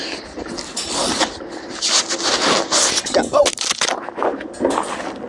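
A young calf mouthing and chewing on a smartphone right against its microphone: irregular rubbing, scraping and crunching, with a few sharp clicks from its teeth on the phone, which cracks the phone's protective screen glass.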